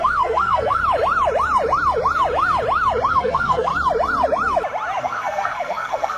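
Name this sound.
siren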